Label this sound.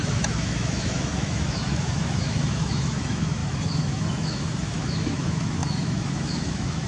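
outdoor ambience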